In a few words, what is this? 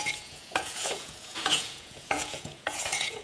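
stirring pan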